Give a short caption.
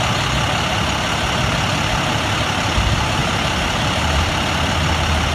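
A heavy truck engine idles steadily.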